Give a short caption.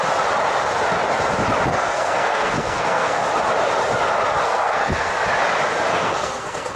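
Peppercorn A1 Pacific steam locomotive 60163 Tornado and its train of coaches passing close at speed: a loud rush of wheels and air with occasional sharp clicks from the wheels on the rails.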